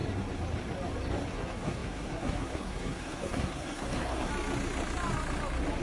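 Outdoor crowd of young people with scattered voices calling out in the second half, over a steady rumbling background noise.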